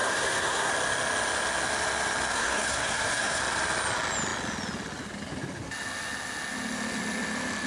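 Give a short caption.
Electric jigsaw cutting through a wooden board, a steady motor whine with the blade chattering in the wood.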